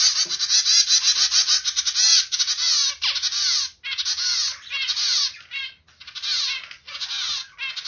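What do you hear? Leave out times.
Zebra finches calling and singing.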